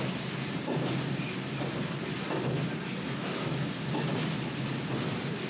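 Kominato Railway KiHa 200 diesel railcar running, heard from inside: a steady low drone of its DMH17-series diesel engine and wheels on the track. Over it come sharp clacks of the wheels passing rail joints, about one every second and a half.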